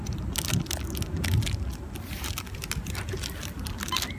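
Plastic snack wrapper crinkling and crackling as it is handled and torn open, in a run of short sharp crackles.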